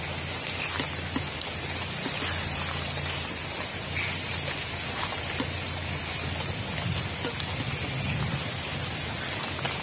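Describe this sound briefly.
Night insect chorus.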